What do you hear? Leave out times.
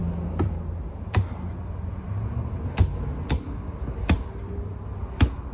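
An MDF subwoofer enclosure being handled on a workbench: about nine sharp wooden taps and knocks at uneven intervals, over a low steady hum.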